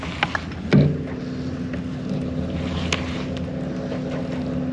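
Electric trolling motor humming steadily, its pitch stepping up after a sharp knock about a second in, with a few light clicks around it.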